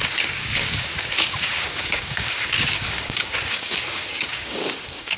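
Footsteps in snow, about two steps a second.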